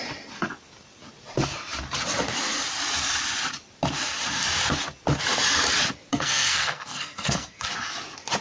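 Cardboard box being handled and turned over on a desk: its sides rub and scrape against hands and the desktop in stretches, with several light knocks.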